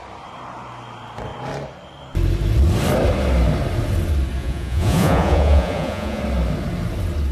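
A car engine heard quietly as it drives off, then the Mercedes-AMG E63S W213's 4.0-litre twin-turbo V8 on its stock exhaust in normal mode, idling with a deep rumble and revved three times, each rev rising and dropping back.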